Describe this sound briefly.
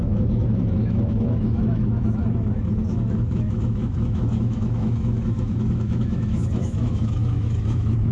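Race car engines running, a loud steady low drone, with voices over it.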